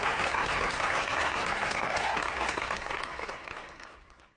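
Audience applauding, fading away to silence over the last second or two.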